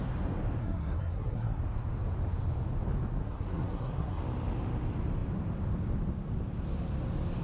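Wind rushing over the microphone of a motorcycle riding in city traffic at about 30–40 km/h, mixed with the motorcycle's engine and road noise, in a steady, loud low rush.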